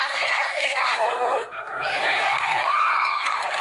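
Women's lacrosse players cheering and shouting together in a group, many high-pitched voices overlapping, dipping briefly about halfway through. Sharp claps come through in the second half.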